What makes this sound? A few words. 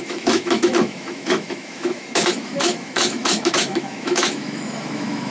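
ignition key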